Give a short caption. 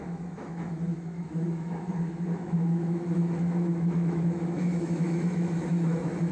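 Running noise heard inside a moving Jakarta MRT metro train car.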